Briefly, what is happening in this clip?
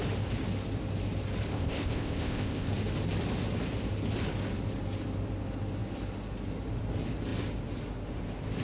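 Engine and road noise inside a moving minibus's cabin, a steady low drone with road rumble.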